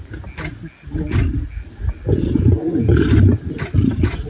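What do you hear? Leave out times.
Lions growling over a fresh kill in low, rumbling bouts with short pauses between them, a squabble at the carcass as a male lion comes in among the feeding lionesses.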